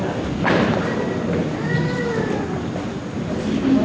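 Hall ambience with a low murmur of people and one sharp knock about half a second in, the loudest sound here. A faint, drawn-out voice rises and falls in pitch in the middle.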